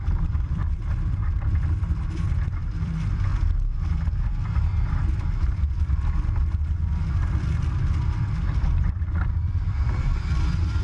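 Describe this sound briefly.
Kitfox light aircraft's engine and propeller running steadily, a loud low rumble, while the plane is on the ground on a sandy creek bed.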